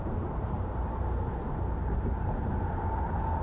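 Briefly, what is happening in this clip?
Wind buffeting the microphone, a steady low rumble, with a faint wavering whine running through it.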